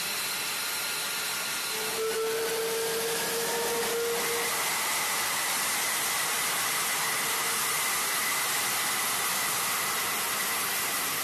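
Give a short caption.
Fighter jet engines running on the flight line: a steady loud rush with a high whine.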